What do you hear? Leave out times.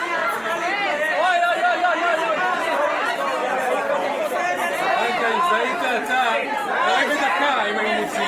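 Many people talking over one another at once: a continuous din of overlapping voices, too tangled to make out single words.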